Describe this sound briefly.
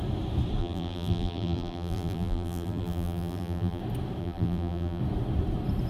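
Steady low rumble of a car driving on a paved road, heard from inside the cabin: tyre and road noise with engine hum.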